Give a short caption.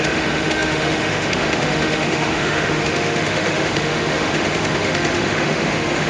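Steady low hum with an even hiss from a Red Sea Max 130D all-in-one reef aquarium's running equipment (pumps and skimmer), unchanging throughout.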